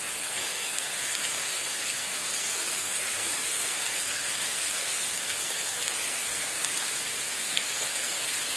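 Steaks sizzling in a frying pan over a campfire: a steady, even hiss.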